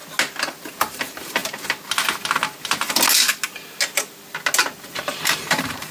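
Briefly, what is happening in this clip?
Irregular clicks, taps and light rattles of small plastic and metal parts being handled on the opened chassis of a micro hi-fi system during disassembly.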